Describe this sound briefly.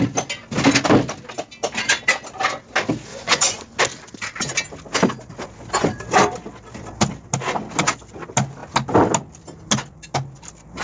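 Irregular hammer blows and metallic clanks and rattles as the clamps and clips of concrete wall formwork are knocked loose to strip the panels.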